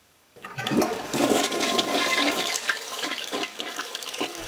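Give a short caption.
A toilet flushing.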